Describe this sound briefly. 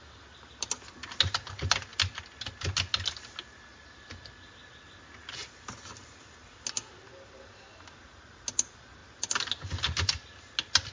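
Typing on a Logitech computer keyboard: several short runs of keystrokes with pauses between, and occasional single clicks.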